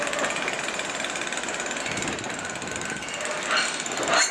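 Class 08-type diesel shunter's English Electric six-cylinder engine running with a rapid, even clatter as it moves off slowly with a wagon. Two louder knocks come near the end.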